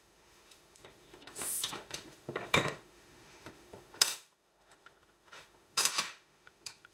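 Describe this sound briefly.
Irregular sharp clicks, light metallic clinks and short scrapes from hand work on an amplifier circuit board with a soldering iron.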